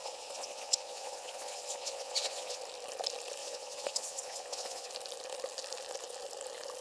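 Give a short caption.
Block of ice melting in water, heard through contact microphones frozen inside it: a steady, dense fizzing crackle of countless tiny clicks and pops, with a few louder ticks scattered through it.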